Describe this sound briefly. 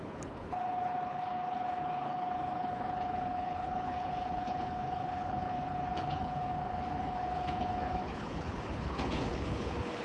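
Nankai electric train passing through a station without stopping.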